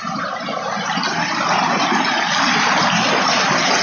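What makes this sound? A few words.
stream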